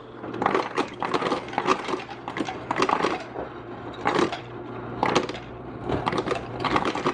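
Refrigerator door ice dispenser dropping ice cubes into a glass mason jar, with many irregular clinks and clatters of ice on glass over a low steady hum.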